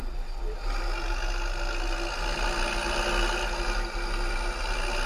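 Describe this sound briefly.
Fendt 926 Vario tractor's MAN six-cylinder turbo-diesel running hard, pulling a fully loaded silage trailer.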